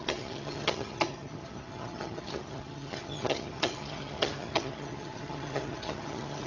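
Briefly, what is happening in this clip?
Container freight train passing close by.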